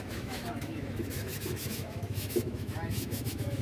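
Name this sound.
wood rubbing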